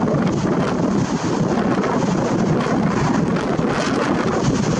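Storm-force wind blowing hard across the microphone in a loud, steady rush that swells and eases with the gusts.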